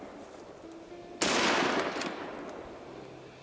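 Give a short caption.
Hunting rifle shots echoing through forest.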